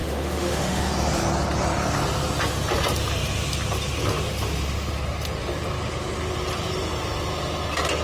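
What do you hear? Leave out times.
Hitachi crawler excavator's diesel engine running steadily with a low hum, broken by several sharp knocks.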